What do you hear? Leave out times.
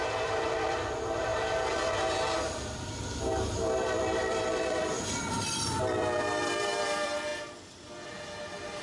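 Lead locomotive of a Norfolk Southern freight train, an AC44C6M diesel, sounding its horn in a series of blasts for a grade crossing as it approaches, each louder than the last.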